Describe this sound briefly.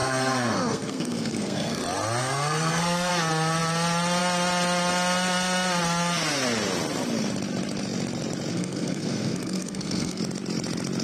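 Small two-stroke brush cutter engine being pull-started from cold: a few short attempts.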